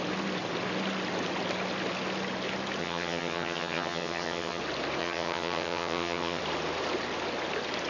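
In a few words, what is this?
creek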